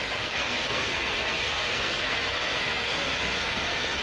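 Steam locomotive approaching slowly, giving out a steady hiss of escaping steam with no exhaust beats.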